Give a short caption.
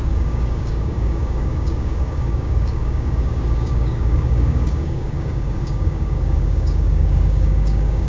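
Semi-trailer truck driving on the highway, heard from inside the cab: a steady low rumble of engine and road noise.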